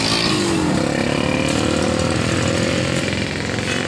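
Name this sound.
motorcycle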